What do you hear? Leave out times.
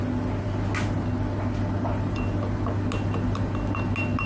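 Metal teaspoon clinking against the inside of a drinking glass while stirring flour into vinegar.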